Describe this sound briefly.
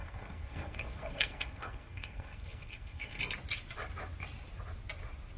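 Shell of a Hatchimals toy egg being cracked and picked off by hand: faint, scattered small clicks and crackles.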